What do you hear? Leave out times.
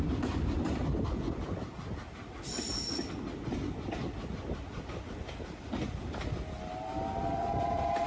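Heritage train carriages running along the line with a steady rolling rumble and rapid rail clicks.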